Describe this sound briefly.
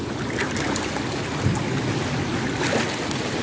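Steady rush of a fast-flowing river with wind on the microphone.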